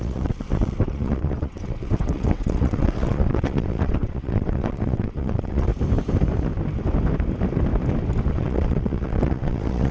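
Wind buffeting the microphone of a camera riding on a road bike at speed: a loud, steady rush with rapid flutter and crackle, cutting in abruptly at the start.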